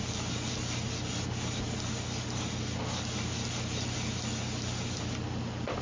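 A round ink pad rubbed and dabbed across a rubber stamp mounted in a stamping platform, a soft, steady scratchy rubbing. About five and a half seconds in, a sharp click as the ink pad is set down on the table, with a smaller knock just after.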